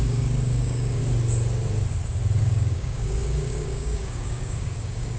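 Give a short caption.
A motor vehicle going past.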